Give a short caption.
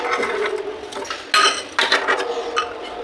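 Sharp metal clinks of steel kitchenware on a gas stove: a small steel bowl and tongs knocking as smouldering cow-dung cake embers are moved into the bowl for smoking buttermilk. There are about seven separate clinks.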